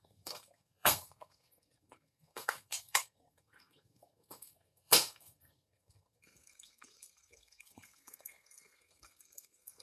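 Dry branches snapping as they are broken up by hand for firewood: a sharp crack about a second in, a quick run of three or four near the middle, and the loudest crack about five seconds in. After that, only faint scattered rustles and ticks.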